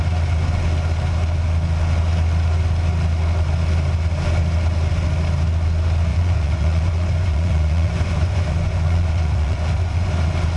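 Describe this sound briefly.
Kitfox light aircraft's piston engine and propeller running steadily in flight, a constant loud drone with a rushing noise over it.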